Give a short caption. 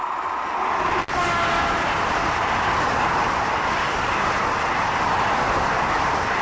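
Vande Bharat (Train 18) electric trainset sounding its horn in a series of about five blasts as it approaches, the last short and loud.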